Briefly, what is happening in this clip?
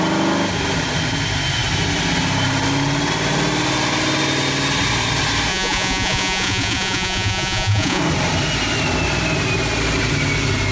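Ford 5.0 V8 of a 1989 Mustang GT running, mostly at a steady idle.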